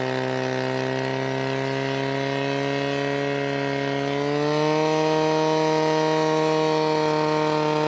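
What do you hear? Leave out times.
Portable fire pump engine running.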